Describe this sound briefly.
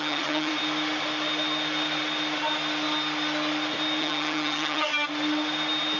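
A workshop machine's electric motor running steadily, a loud vacuum-like rushing with a steady hum, dipping briefly a few times.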